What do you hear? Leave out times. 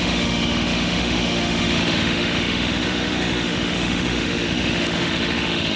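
Two-stroke chainsaw running steadily at high speed.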